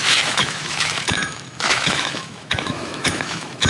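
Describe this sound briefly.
Metal tines of a hand cultivator-pick chopping and scraping into stony soil and leaf litter, digging out a metal-detector target.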